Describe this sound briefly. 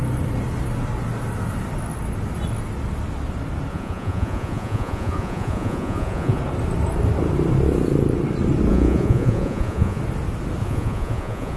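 Motorcycle engine running at low speed in slow, heavy city traffic, mixed with the rumble of surrounding cars and trucks.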